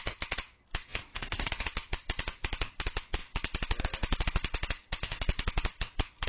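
Spyder E99 paintball marker fired in fast strings of shots, about ten a second, with a few brief gaps, as the trigger is walked rapidly with the left hand.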